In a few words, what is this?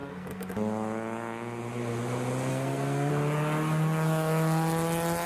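car engine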